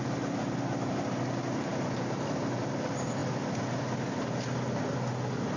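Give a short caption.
Morbark 40/36 whole-tree chipper's diesel engine running loud and steady.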